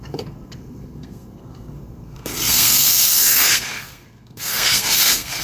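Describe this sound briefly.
Laurastar 535 steam iron releasing steam, very strong.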